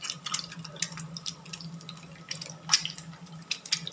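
Egg frying in hot oil in a small pan: steady sizzling full of frequent sharp crackling pops. Under it runs a low steady hum.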